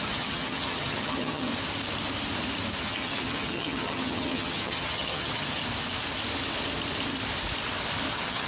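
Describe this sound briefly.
Torrential rain falling steadily on pavement and parked cars.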